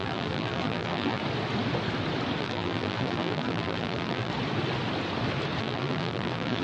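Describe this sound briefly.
Virgin River flowing: a steady rush of running water, even throughout.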